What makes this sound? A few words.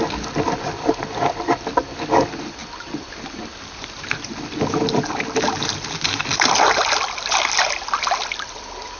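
camera trap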